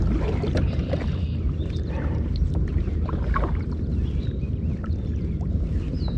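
Kayak paddle strokes through a weedy pond: water swishing and dripping off the paddle blades, with scattered small clicks, over a steady low rumble.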